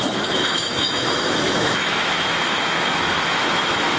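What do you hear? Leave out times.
Glass bottle factory conveyor lines running: a loud, steady machinery din with constant high whining tones, and glass beer bottles clinking and rattling against one another as they are carried along.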